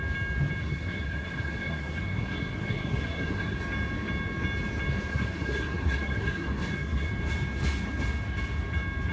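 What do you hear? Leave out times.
BNSF covered hopper cars rolling past at a grade crossing: a steady low rumble of wheels on rail. Over the rumble, a steady high-pitched tone is held throughout.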